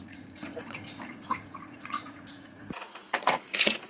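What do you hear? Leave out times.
Small objects being picked up, handled and set down on a wooden desk.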